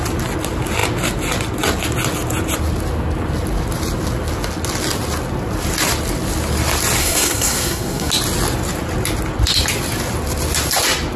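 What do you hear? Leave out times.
Plastic bubble wrap crinkling and rustling as it is pulled off tins of luncheon meat by hand.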